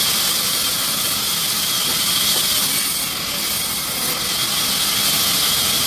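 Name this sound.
sawmill machinery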